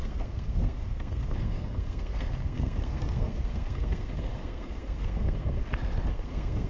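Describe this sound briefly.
Wind buffeting a helmet camera's microphone while riding a mountain bike down a rocky gravel trail, a steady low rumble with tyres on loose stones and frequent sharp clicks and knocks from the bike.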